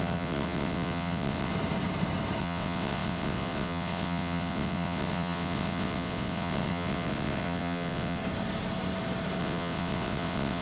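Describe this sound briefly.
Steady engine drone inside an aircraft cabin, an even hum with a constant low pitch and a fainter higher whine that never changes.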